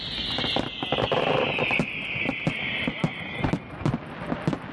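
Fireworks display: a run of sharp bangs and crackles from exploding shells, coming faster in the second half. Over the first three and a half seconds a long high whistle slides slowly down in pitch.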